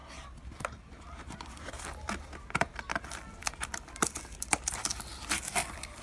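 A cardboard parcel being opened by hand: scattered crackles and rustles of cardboard flaps and packing tape, then a louder tearing sound lasting under a second near the end as the clear tape is peeled off.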